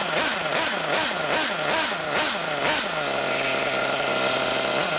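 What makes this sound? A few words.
RC car engine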